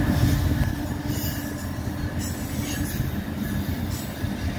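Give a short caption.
Amtrak passenger train passing, led by two Siemens Charger diesel-electric locomotives.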